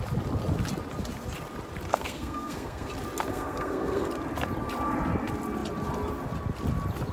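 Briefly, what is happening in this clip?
Wind buffeting a phone's microphone outdoors, a rumbling noise with scattered light footstep clicks as the phone is carried.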